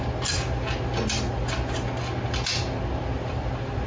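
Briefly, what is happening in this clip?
Scattered small metal clicks and taps as a lock washer and nut are fitted by hand onto a propane regulator's mounting bolt.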